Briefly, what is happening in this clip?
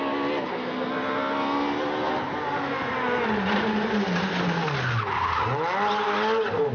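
Rally cars on a stage, including a Ford Escort Mk2 and a BMW 3 Series, with engines revving hard and repeatedly rising and falling in pitch as they shift up and down through the gears, and tyres skidding through the corners.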